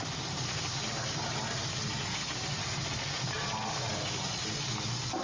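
Kitchen range hood exhaust fan running: a steady low hum with hiss.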